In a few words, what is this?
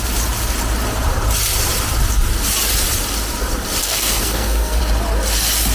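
cane rustling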